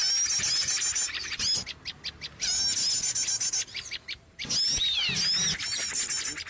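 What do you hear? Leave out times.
Loud, dense mix of many small birds calling: overlapping chirps, trills and rapid twittering, with short whistled notes repeated in runs. It is a bird-lure recording of agitated small birds, played to draw wild small birds in.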